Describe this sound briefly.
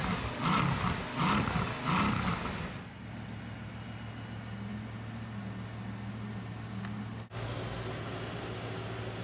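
Bugatti Veyron's quad-turbocharged W16 engine.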